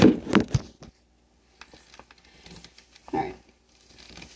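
Apple slicer-corer being pressed down into a whole raw apple: a few sharp crunching cracks in the first second as the blades cut into the fruit, then near quiet.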